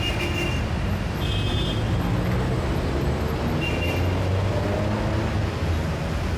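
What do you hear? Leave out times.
Busy city road traffic: a steady rumble of car, van and motorcycle engines and tyres, with several short vehicle horn toots scattered throughout.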